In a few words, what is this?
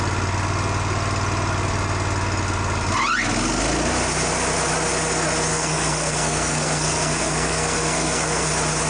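sawmill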